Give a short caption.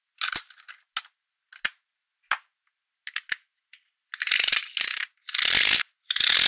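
Small magnetic balls clicking and snapping together as blocks of them are handled and pressed into place, in scattered sharp clicks.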